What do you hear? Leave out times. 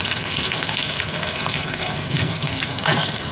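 Sliced garlic and onion sizzling in hot oil in a wok, a steady crackle of fine spits.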